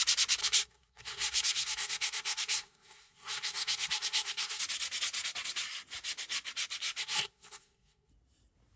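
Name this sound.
hand saw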